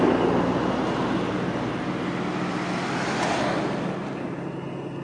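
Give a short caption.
Steady low diesel engine drone from a tug towing a barge.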